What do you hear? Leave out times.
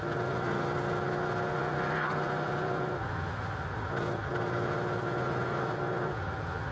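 Benelli Leoncino 250's single-cylinder engine accelerating.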